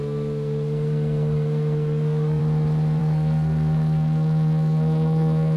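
Outboard motor driving an aluminium jon boat along at speed: a loud, steady drone that climbs slightly in pitch, with wind buffeting the microphone. It cuts off suddenly near the end.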